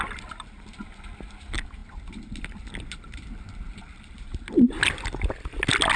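The tail of a loud splash, then muffled underwater sound from a submerged GoPro. About five seconds in it breaks the surface and water sloshes and splashes loudly and irregularly around the camera.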